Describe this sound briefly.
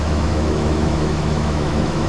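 Twin Garrett TPE331 turboprop engines of a BAe Jetstream 32 running steadily on the ground, heard from inside the cabin and cockpit: a constant hum of several low tones over a rushing hiss.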